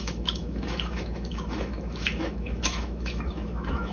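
A person chewing crunchy corn tortilla chips, with soft, irregular crunches.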